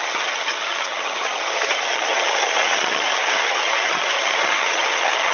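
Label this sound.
ocean waves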